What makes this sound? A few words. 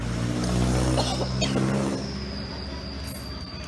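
road traffic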